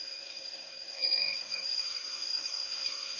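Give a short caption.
Axminster Trade AT406SS scroll saw running and cutting wood, with the dust extractor whistling steadily through its hose. The whistle comes from air drawn through holes drilled in the extraction port to ease the suction.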